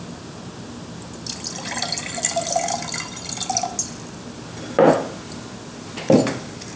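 Water poured from a glass jug into a drinking glass for about two and a half seconds, then two sharp knocks about a second and a half apart as glassware is set down on the wooden table.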